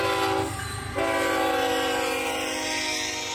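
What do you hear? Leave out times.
BNSF diesel locomotives' air horn sounding the grade-crossing signal, two long blasts, a short one and a long one, over the steady rumble of the approaching engines.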